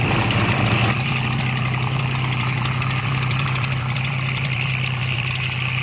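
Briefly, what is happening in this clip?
A heavy vehicle engine running steadily with a low, even hum.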